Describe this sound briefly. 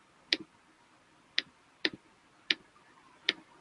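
Computer mouse clicking: about ten short, sharp single clicks at uneven intervals.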